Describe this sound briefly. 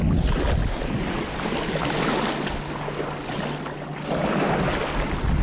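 Wind buffeting the microphone over the wash of shallow surf.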